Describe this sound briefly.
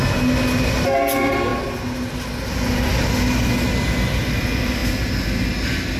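Intermodal freight train passing.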